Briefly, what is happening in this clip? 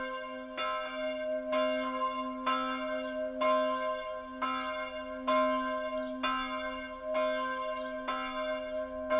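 Church bells ringing continuously, struck in a rapid, even succession, each strike's ringing running on into the next so that a steady hum lies under the strokes.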